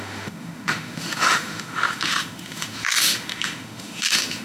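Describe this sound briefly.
A low steady hum.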